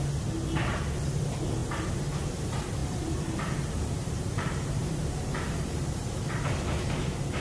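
Thermoforming machine running through a forming cycle, the clamped plastic sheet being drawn into shape: a steady low hum with short hisses about once a second.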